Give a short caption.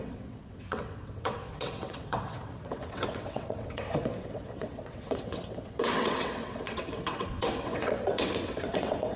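Screws being fitted and driven to fasten a blade to the motor housing of a KDK ceiling fan: a run of irregular metal clicks, ticks and short scrapes.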